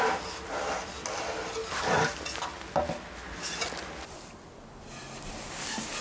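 Terracotta pot being turned and tipped over on a wooden bench, the clay scraping and knocking against the wood, with a few sharper knocks in the first half.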